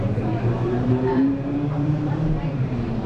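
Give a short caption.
Indistinct voices of people talking in a busy shop, over a steady low hum.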